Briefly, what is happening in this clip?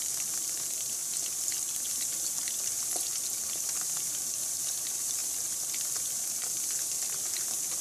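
Chicken karaage deep-frying in hot oil: a steady, high sizzle with many fine crackles.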